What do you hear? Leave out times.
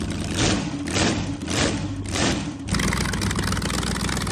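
Drag race boat's V8 running through open zoomie headers.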